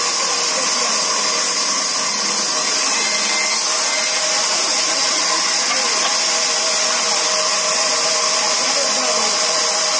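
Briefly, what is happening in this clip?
Large vertical band saw mill running steadily while its blade rips through a log. It makes a constant high hiss over a steady hum.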